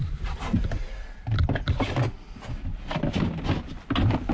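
Plastic drawer cabinet being shifted and pulled out across a pickup bed inside a camper shell: a series of irregular knocks, thuds and scrapes.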